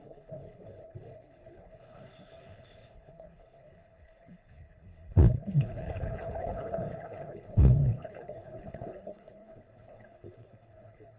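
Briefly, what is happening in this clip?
Scuba diver breathing through a regulator underwater: a short hiss on each inhale.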